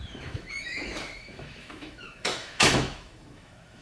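Two sharp knocks in quick succession, about a third of a second apart, after faint high squeaks about a second in.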